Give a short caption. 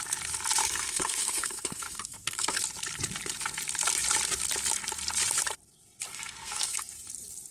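Chunks of dry clay dirt crumbling and crunching in the hands, with many small cracks, as crumbs and dust fall into a bucket of water below.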